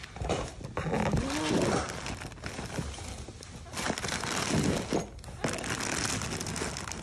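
Plastic bags crinkling and rustling against a cardboard box as they are handled and picked at, with a few small knocks. A short vocal sound, rising then falling, about one and a half seconds in.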